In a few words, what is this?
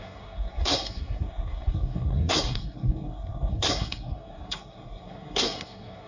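airsoft pistol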